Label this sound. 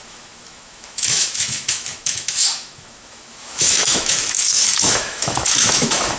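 dog claws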